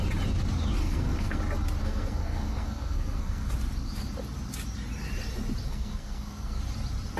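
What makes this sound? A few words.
clicks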